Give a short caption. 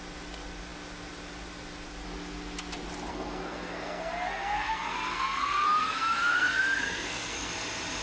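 Burner blower of a gas-fired Scotch marine boiler spinning up on a cold start.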